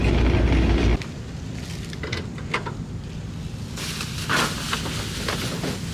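A steady rattling rumble in a store aisle cuts off about half a second in. Then come short knocks and rustling as shopping bags are loaded into a car's open trunk, the sharpest knock about halfway through.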